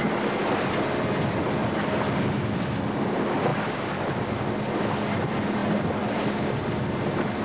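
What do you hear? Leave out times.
A motor drones steadily over wind buffeting the microphone and the wash of choppy sea.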